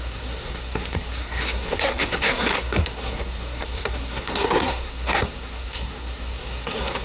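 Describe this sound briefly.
Hands handling and opening a cardboard figure box.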